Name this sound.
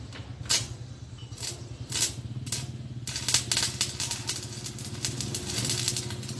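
rooster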